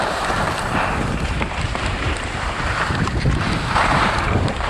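Wind buffeting an action camera's microphone during a fast ski run, mixed with the hiss and scrape of skis on groomed, packed snow. The hiss swells as the skis carve through turns, most strongly about four seconds in.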